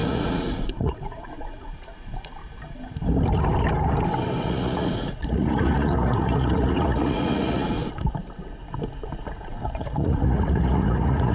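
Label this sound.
scuba regulator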